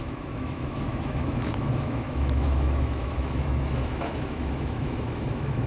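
Toshiba passenger elevator car travelling upward: a steady low rumble of the ride, swelling louder about two and a half seconds in. A light click about one and a half seconds in.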